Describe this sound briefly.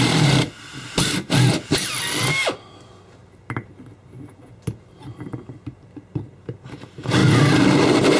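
Handheld power drill with a 3/16-inch bit boring holes through a thin metal barrel sleeve.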